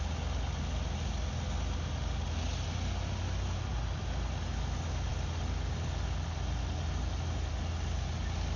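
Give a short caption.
Diesel engines of two antique crawler bulldozers, a Caterpillar D8 and an Allis-Chalmers HD-16, running under load while pushing dirt. The deep engine note dips and picks up again a couple of times as the load changes.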